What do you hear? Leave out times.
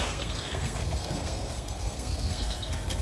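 Low wind rumble on the microphone, with light rustling and soft steps of sheep moving about on the muddy ground.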